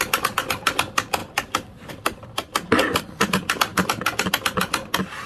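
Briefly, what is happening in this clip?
Vintage Mister Screwball Jr. wind-up toy being wound with its plastic wrench key.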